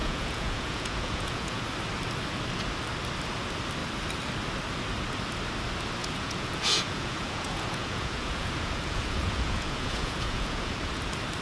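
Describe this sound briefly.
Wood fire burning hard in a small folding Bushbox-type stove, overloaded with wood.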